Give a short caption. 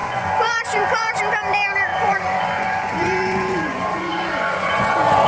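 Model diesel locomotive running on three-rail track.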